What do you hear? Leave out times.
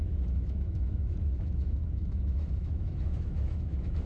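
Airliner's jet engines at takeoff thrust with the wheels rumbling on the runway, heard inside the cabin during the takeoff roll: a loud, steady deep rumble with faint steady whining tones above it.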